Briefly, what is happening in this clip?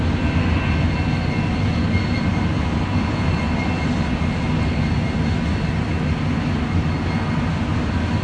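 Double-stack intermodal freight cars rolling past on the rails: a steady rumble of wheels on track.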